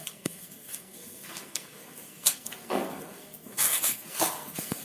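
Paper being sliced and handled with the freshly sharpened Leatherman Charge TTI knife blade, testing the repaired edge: a few sharp clicks and short rustling swishes, the loudest swishes just past the middle.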